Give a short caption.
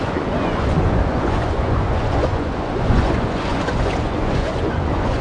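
Sea waves washing onto a beach, with wind buffeting the microphone.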